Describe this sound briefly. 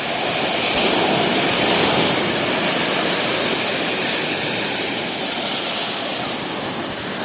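Ocean surf breaking and washing up a sandy beach.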